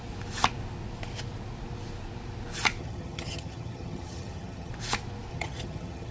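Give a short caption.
Trading cards being handled and flipped through one at a time.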